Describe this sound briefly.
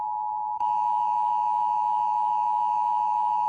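Emergency Alert System flash flood warning.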